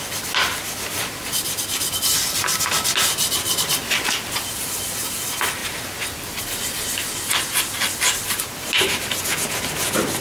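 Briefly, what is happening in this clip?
Steel sword-handle fittings rubbed and shifted by hand inside a shallow metal tin: irregular scraping with a few sharp metal clinks.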